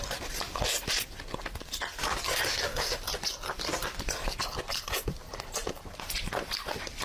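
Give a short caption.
Gloved hands tearing apart a kiln-roasted whole chicken: skin and meat ripping, many small sharp clicks, with the foil and plastic gloves crinkling and chewing now and then.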